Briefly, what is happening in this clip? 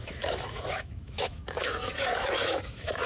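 Metal ladle stirring and scraping a steel wok of sizzling oil over a wood fire.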